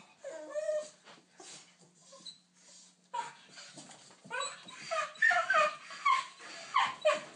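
A dog whining and screaming in excitement over going for a walk: a few short whines, then from about halfway a rapid string of loud, high-pitched yelping screams.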